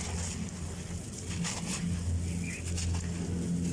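A moulded clump of dry, gravelly sand crumbling and trickling through the hands in several short gritty bursts, over a steady low drone.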